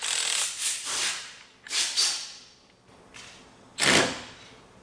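RIDGID R866011 18V brushless cordless ratchet run on the trigger against a torque-test rig, in three faint bursts: a long first one of about a second and a half, a short one about two seconds in, and a brief one about four seconds in.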